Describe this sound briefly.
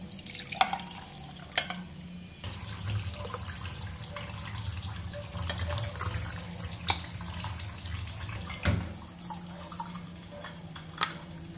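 Liquid poured over ice into a glass, splashing and trickling, with sharp clinks of ice and glass here and there.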